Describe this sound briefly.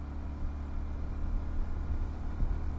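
Honda CBF125R's single-cylinder 125 cc engine running steadily under way.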